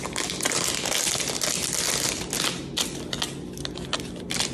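Paper packaging crinkling and rustling as a small necklace is unwrapped from its card. The rustling is dense for about the first three seconds, then thins to a few scattered rustles and clicks.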